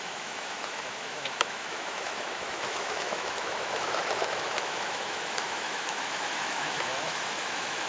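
Steady rushing hiss of wings from a large flock of racing pigeons circling together overhead, with a single sharp click about one and a half seconds in.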